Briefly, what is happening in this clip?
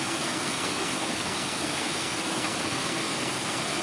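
Steady rushing noise with a low hum underneath, even in level throughout, with no distinct events.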